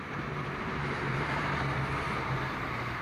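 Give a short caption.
CrossCountry Class 170 Turbostar diesel multiple unit passing at speed: a low diesel engine drone under the rush of wheels on rail.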